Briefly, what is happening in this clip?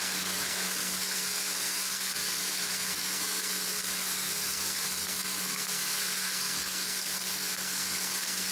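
Ground beef and two eggs sizzling steadily in a dry non-stick frying pan, stirred now and then with a silicone spatula. A steady low hum sits underneath.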